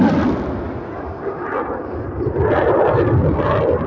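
F-16 fighter jet's engine noise, a loud rumble from the jet pulling a tight high-G turn. It eases off after the first second and swells again about two and a half seconds in.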